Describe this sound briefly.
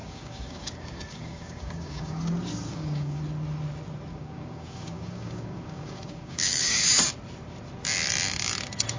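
Nylon zip ties pulled tight by hand.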